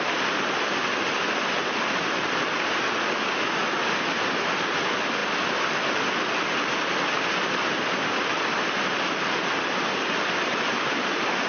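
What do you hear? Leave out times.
Whitewater of a rocky river cascading into a pool: a steady, even rush of water with no let-up.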